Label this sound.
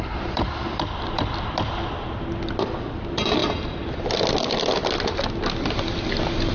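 plastic bag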